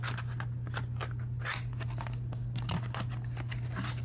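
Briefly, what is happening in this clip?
Hands handling packaging: cardboard, paper and a plastic bag rustling, crinkling and tearing.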